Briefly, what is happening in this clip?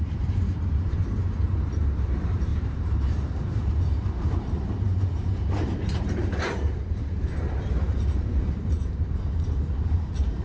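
Freight cars rolling past at close range: a steady, heavy low rumble of steel wheels on the rails.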